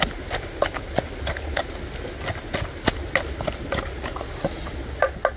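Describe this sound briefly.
Wooden pestle pounding chili paste in a wooden mortar: irregular dull knocks of wood on wood.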